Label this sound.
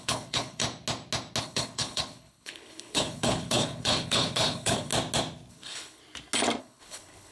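hammer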